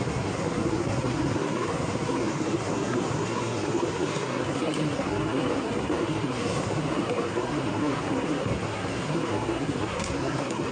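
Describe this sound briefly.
A steady mechanical hum, with a few faint, light clicks scattered through it.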